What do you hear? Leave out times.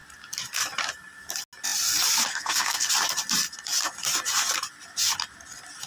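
Sheets of paper rustling and crinkling in short, irregular bursts with small crisp clicks, as a homemade paper blind bag is handled: a paper cutout slid against it and its top pinched and folded.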